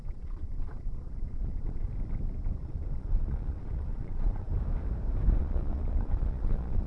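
Wind buffeting the microphone of a moving camera: an uneven low rumble with no clear tones.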